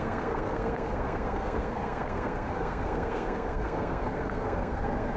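Steady ride noise of a bicycle under way, heard through a chest-mounted action camera: tyres rolling on the paved path and air rushing past the microphone, with a few faint ticks and rattles.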